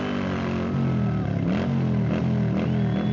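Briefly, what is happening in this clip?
Stunt motorcycle doing a burnout, its engine held at steady high revs while the rear tyre spins on the pavement.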